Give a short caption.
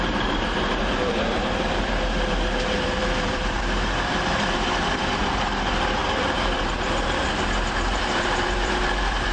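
A pair of coupled Class 185 diesel multiple units running at the platform.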